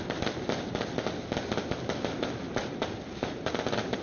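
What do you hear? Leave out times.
Professional fireworks display at close range: a dense, unbroken barrage of rapid bangs and crackle as aerial shells are launched and burst overhead.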